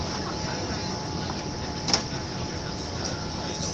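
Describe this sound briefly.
Steady jet-airliner cabin noise, engine and airflow rumble heard from a window seat over the wing while the aircraft rolls along the ground.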